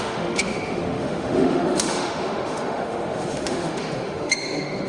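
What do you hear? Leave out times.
Badminton rally.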